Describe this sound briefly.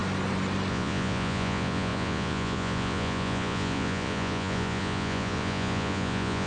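Caterpillar 120 motor grader's diesel engine running steadily under load as its blade spreads gravel aggregate, over a constant hiss of stone.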